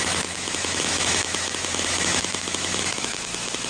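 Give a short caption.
Aerobatic plane's piston engine and propeller running at taxi power, heard from inside the closed cockpit as a steady rattling drone.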